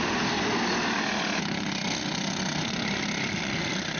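Racing go-kart engines buzzing steadily as karts run on the track, the sound changing abruptly about one and a half seconds in.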